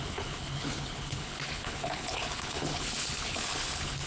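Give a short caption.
Food sizzling in a frying pan, stirred with a utensil that clicks and scrapes against the pan now and then.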